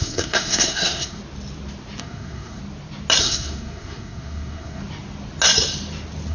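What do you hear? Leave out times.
Aluminium moka pot parts clinking as the funnel filter is handled and set into the base.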